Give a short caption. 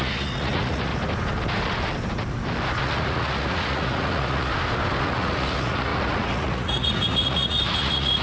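Motorcycle running at road speed through traffic, its engine and road noise mixed with wind rushing over the action camera's microphone.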